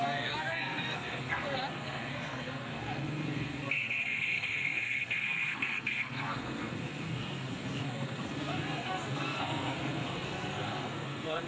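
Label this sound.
vehicle horn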